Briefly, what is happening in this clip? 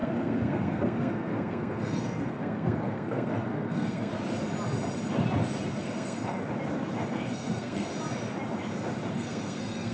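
Interior running noise of a JR Kyushu 103 series electric train, heard from inside a motor car (MoHa 102): a steady rumble of wheels and traction gear on the rail.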